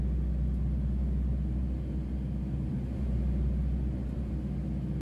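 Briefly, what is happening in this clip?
Steady low rumble of tyre, road and engine noise heard from inside the cabin of a moving vehicle at a constant speed.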